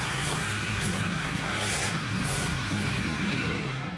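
An engine idling: a steady low hum that holds one even pitch throughout.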